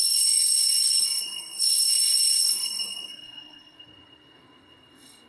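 Altar (sanctus) bell rung three times at the elevation of the host, each stroke a bright, high ringing that fades away; the last dies out about three seconds in.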